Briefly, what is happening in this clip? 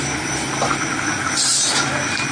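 Roadside traffic noise: a steady hum of vehicle engines and tyres.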